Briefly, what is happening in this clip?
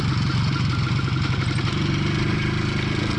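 IZh Planeta 4 motorcycle's single-cylinder two-stroke engine running on the move.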